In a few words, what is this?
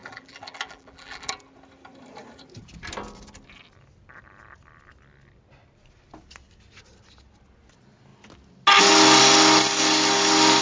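belt grinder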